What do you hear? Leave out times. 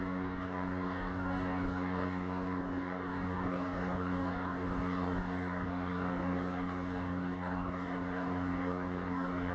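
Fiat Abarth 595's turbocharged 1.4-litre four-cylinder exhaust droning steadily at constant revs while cruising at motorway speed. It is heard close up at the rear of the car, with wind noise on the microphone.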